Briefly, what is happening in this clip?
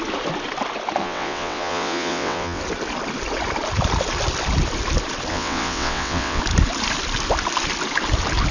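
River water running: a steady rushing, with scattered low thumps.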